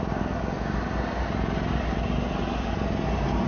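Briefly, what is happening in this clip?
Domestic tabby cat purring steadily as a low, fluttering rumble while it lies relaxed, close to the microphone.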